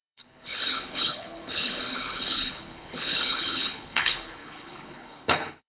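A putty knife scraping along a rusty steel pump barrel in several rubbing strokes, the longest about a second. It is followed by two sharp knocks near the end.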